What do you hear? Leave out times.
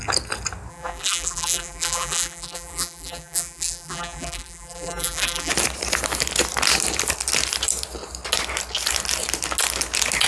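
Close-miked chewing of shrimp pizza and its crust: soft wet chewing broken by frequent sharp crunches.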